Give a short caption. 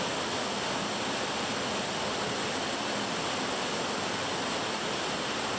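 Underground stream rushing over rocks in a cave passage: a loud, steady rush of water.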